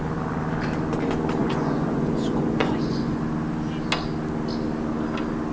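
A steady low mechanical hum, several pitches held at once, with a few sharp clicks about one and a half, two and a half and four seconds in and faint short high chirps.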